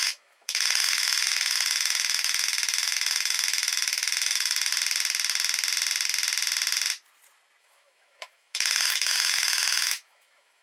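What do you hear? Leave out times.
Bench buffer with cloth buffing wheels running.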